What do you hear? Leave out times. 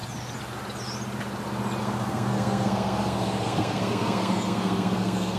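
A motor vehicle's engine humming steadily as it passes.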